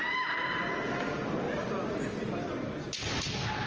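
A long, high-pitched kiai shout from a kendo competitor, swooping up and then held for about two seconds, followed a little after three seconds by sharp cracks of bamboo shinai strikes, over the echoing murmur of a hall crowd.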